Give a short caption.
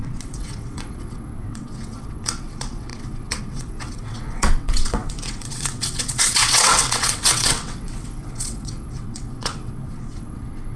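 Hockey card packs being torn open by hand.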